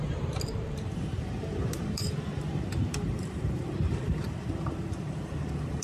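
A steady low rumble with a few sharp clicks of metal tongs and oyster shells on a charcoal grill, about one and a half seconds in, again soon after, and once near the end.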